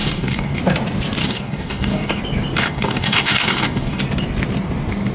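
Light metallic clicks and rattles of a round metal cable connector being pushed into and twisted onto the front-panel socket of a ZKETECH EBC-A40L battery tester, in a few short clusters.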